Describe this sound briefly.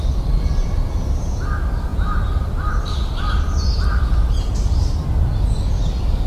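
Outdoor nature ambience.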